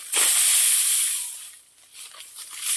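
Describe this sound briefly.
Footsteps crunching and rustling through dry bamboo leaf litter.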